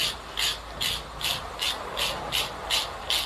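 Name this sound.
nail file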